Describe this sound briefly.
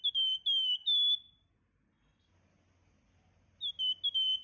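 A caged flamboyan (Horsfield's babbler) singing.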